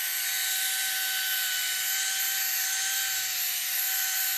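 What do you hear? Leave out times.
Electric drill running a 3000-grit sanding pad wet against a plastic headlight lens: a steady motor whine over a gritty hiss.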